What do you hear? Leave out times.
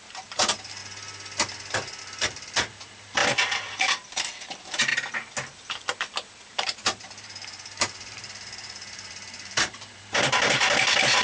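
Super Nudge Gambler 2 fruit machine being played: scattered mechanical clicks of the buttons and reels stopping, with a low hum that comes and goes in stretches.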